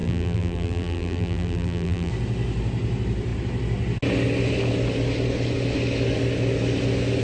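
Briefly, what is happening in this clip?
A boat's engine droning steadily, with the rush of its churning wake.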